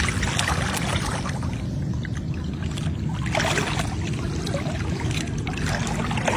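Shallow sea water sloshing and splashing around a person's legs as he wades, with a few brief splashes over a steady low rumble.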